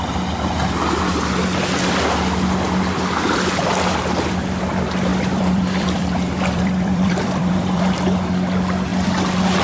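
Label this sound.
boat engine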